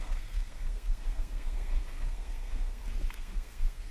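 Steady low rumble of wind buffeting an action camera's microphone on an open fishing boat at sea, with faint water and boat noise underneath.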